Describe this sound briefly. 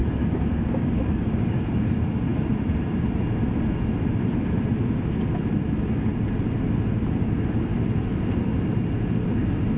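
Steady, loud cabin noise inside an Airbus A380-861 on the ground, from a seat just behind the wing: a low rumble from its Engine Alliance GP7200 engines and air systems, holding level with no rise in thrust.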